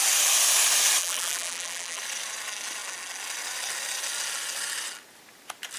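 Bachmann HO-scale Plasser EM80C track cleaning car running along its track, its small pancake motor and gears making a steady mechanical whirr. It runs smoothly, without the commutator whine or screech these units are known for. The sound drops out about five seconds in, with a couple of small clicks, then picks up again.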